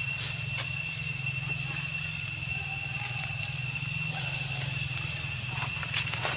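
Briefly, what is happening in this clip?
Steady insect drone: a constant high whine with a higher overtone above it, over a steady low rumble, with a few faint clicks.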